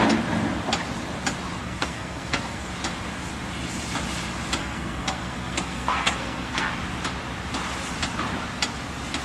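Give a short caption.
Diesel engine of a crawler excavator running steadily as it digs, with frequent short clanks and knocks throughout.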